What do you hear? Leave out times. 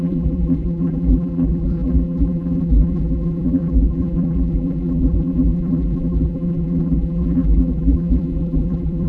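Boeing 767-300 takeoff heard from inside the cabin: a steady, loud, deep rumble of the engines at takeoff thrust and the wheels on the runway as the airliner rolls and lifts off.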